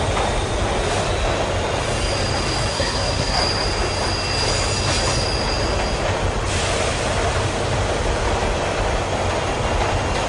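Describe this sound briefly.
Subway train running through a tunnel: a steady heavy rumble of wheels on rail.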